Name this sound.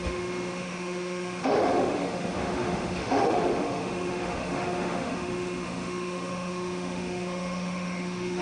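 hydraulic press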